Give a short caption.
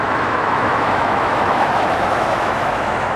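Union Pacific rotary snow plow train's diesel locomotives working along the line: a continuous engine noise that swells and eases slowly.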